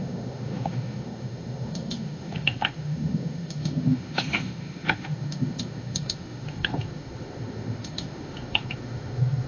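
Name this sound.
computer mouse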